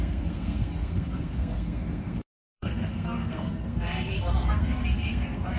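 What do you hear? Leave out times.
Steady low drone of a diesel railcar's engine and running gear heard inside the car.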